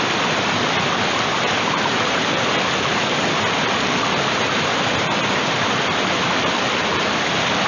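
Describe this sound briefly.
River water rushing steadily, an unbroken, even wash of water noise, with a faint steady high-pitched whine above it.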